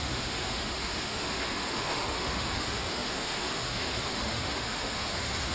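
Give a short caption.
Heavy rain pouring steadily onto a paved patio and swimming pool, with strong storm wind gusting as a low, uneven rumble underneath.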